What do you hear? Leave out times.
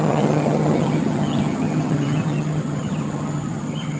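Outdoor ambience.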